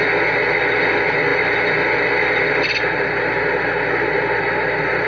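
Alco diesel locomotive engine sound played by a Railpro sound decoder through the small speaker of a G scale battery car, running steadily at speed with a hissy, engine-like drone. Two faint ticks, about three seconds in and near the end.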